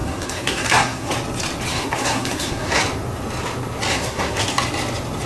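A short knock as a plastic glue bottle is set down on the table, then soft handling sounds of cardstock being folded and pressed into a box, with a small tap about half a second in and another about two and a half seconds in.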